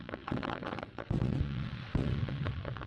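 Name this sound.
fireworks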